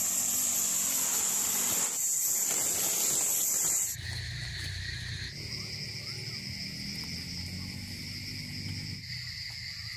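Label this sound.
insects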